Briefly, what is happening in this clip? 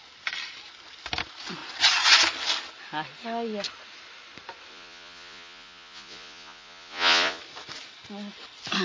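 A woman's voice speaking in short stretches, with two brief hissing rushes and a few scattered clicks.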